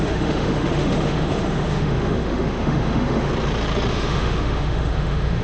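John Deere tractor's diesel engine running steadily.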